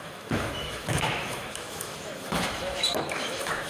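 Table tennis ball knocking on the table and bats: a handful of short, sharp, irregularly spaced knocks, the sharpest a little after three seconds, in a large hall.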